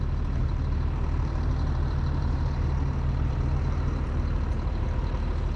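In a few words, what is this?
truck engine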